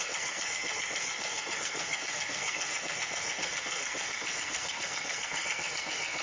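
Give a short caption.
Live-steam donkey hoist engine running: its exhaust beats in a quick, even rhythm over a steady hiss of venting steam.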